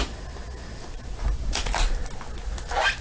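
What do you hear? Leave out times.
Trading cards and their cardboard-and-foil pack sliding and rustling in gloved hands as a Topps Museum Collection pack is opened.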